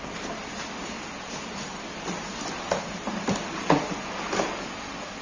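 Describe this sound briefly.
Rustling, soft knocks and clicks of a polyester Oxford insulated delivery bag being handled and opened by hand.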